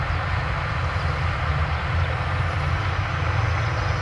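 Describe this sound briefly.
Heavy diesel engines of bulldozers and dump trucks running steadily at earthmoving work.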